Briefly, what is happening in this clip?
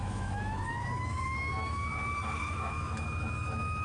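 Fire engine siren heard from inside the cab, wailing.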